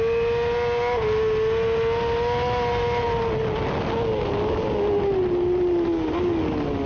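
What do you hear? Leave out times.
Onboard sound of a racing superbike at speed on track.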